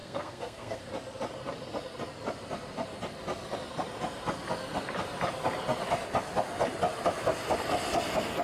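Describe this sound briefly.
15-inch gauge Pacific steam locomotive Hurricane (RH&DR No. 8): a steady hiss of steam.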